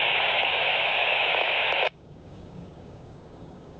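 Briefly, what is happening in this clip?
Radio static.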